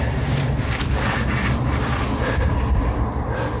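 Footsteps on an ice-covered walkway: a few faint, irregular scuffs and taps of shoes on ice, one a little louder about two and a half seconds in, over a steady low rumble.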